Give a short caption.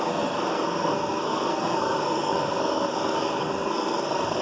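Steady electric-motor drone of the MD-523 bogie lifting jacks' drive running, several steady tones over an even mechanical hum.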